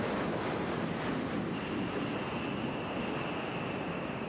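Steady rushing noise of the Space Shuttle orbiter Endeavour rolling out on the runway just after main gear touchdown, mixed with wind on the microphone. A thin, steady high tone joins about two seconds in.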